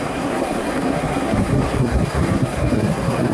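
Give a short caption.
Helicopter engine and rotor noise heard from on board the helicopter, steady throughout, with a faint steady high whine.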